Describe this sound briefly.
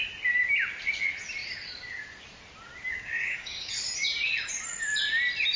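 Several small birds chirping and calling in quick, twittering spells, with short pauses between them.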